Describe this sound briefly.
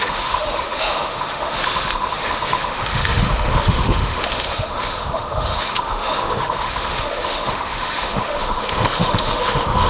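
Wind buffeting the microphone of a camera riding on a mountain bike as it climbs a rocky dirt trail.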